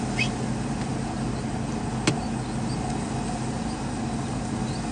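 Steady low hum and rumble of background noise, with a faint short high chirp about half a second in and a single sharp click near the middle.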